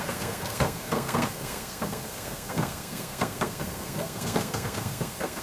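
Hand screwdriver working a screw, with faint irregular clicks and light taps of metal on metal.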